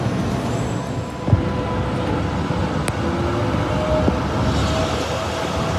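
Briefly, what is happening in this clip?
Melbourne tram at a stop.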